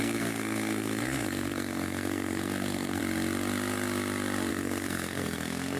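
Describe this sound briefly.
Motorcycle engine held at high revs during a burnout, its rear tyre spinning on the asphalt. The engine note stays steady, wavers briefly a few times.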